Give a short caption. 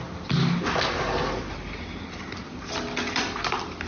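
A deck of tarot cards being shuffled by hand: soft flicks and small ticks of the cards.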